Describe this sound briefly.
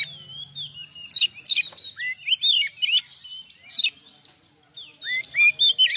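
Oriental magpie-robin singing loud, varied whistled phrases and chirps in quick succession.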